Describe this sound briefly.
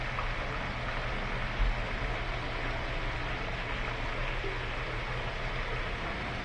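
Shower running.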